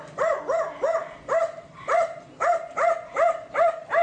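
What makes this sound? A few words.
dog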